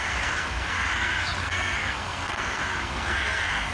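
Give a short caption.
A flock of birds calling.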